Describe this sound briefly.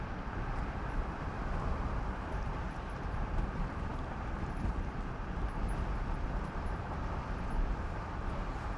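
Steady road and engine noise heard from inside a moving car, with a deep rumble.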